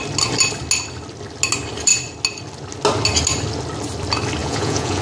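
A metal spoon scraping and tapping tomato ketchup out of a ceramic bowl into a metal cooking pot, giving repeated sharp clinks of metal on ceramic and metal.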